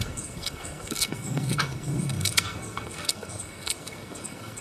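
A kitchen knife cutting up seasoning held in the hand over a metal pot of seasoned goat meat, making scattered light clicks and taps.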